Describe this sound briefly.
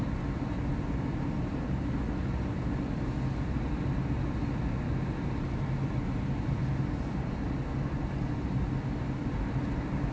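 Steady drone of a car's engine and tyres heard from inside the moving car.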